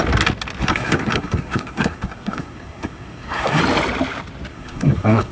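Mesh fish trap (bubu) handled over a wooden canoe: it knocks and rattles against the boat, with water splashing and trickling from it, more noisily about three and a half seconds in.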